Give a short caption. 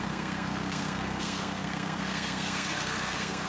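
Small petrol engine driving a YM3000 grass chopper, running steadily. Several bursts of shredding come as leafy branches are fed into the blades, and the engine dips briefly in pitch under each load.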